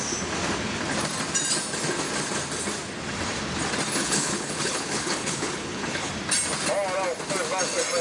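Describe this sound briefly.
Freight train of open-top coal cars rolling past, a steady loud noise of steel wheels on rail with clacking over rail joints and brief high wheel squeals now and then.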